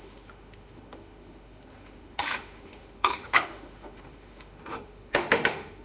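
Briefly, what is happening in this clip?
A utensil knocking and scraping against a cooking pot in irregular bursts: about ten sharp clatters.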